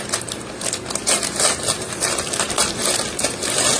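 Packaging crinkling irregularly as it is handled and opened, with scattered short crackles.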